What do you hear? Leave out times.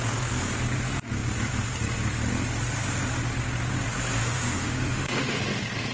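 Quad bike (ATV) engine running steadily at low speed, a continuous low hum, with a brighter hiss over it in the later part.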